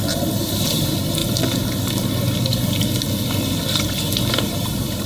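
Water from a hand-held sink sprayer running onto a lathered head in a basin, with wet hands rubbing the hair and scattered small wet clicks and crackles from the foam.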